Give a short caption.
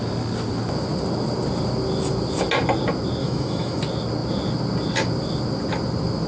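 A few sharp knocks and clicks as a finished wooden bowl is handled and lifted off a stopped wood lathe's chuck.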